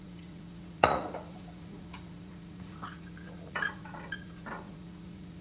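Kitchenware clinking: one sharp, ringing clank about a second in, then several lighter clinks and taps, over a faint steady hum.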